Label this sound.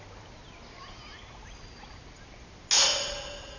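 bolt cutters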